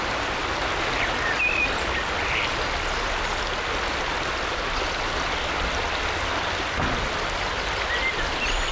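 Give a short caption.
River water flowing steadily and washing against a flat rock shelf, with a low rumble of wind on the microphone.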